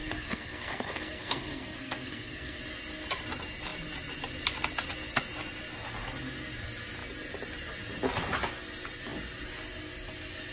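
New steam boiler filling with water: a steady hum and hiss, with irregular sharp clicks and ticks scattered through it.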